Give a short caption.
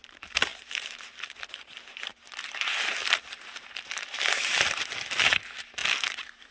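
Irregular crinkling and rustling from something being handled close to the microphone, in uneven bursts with scattered small clicks.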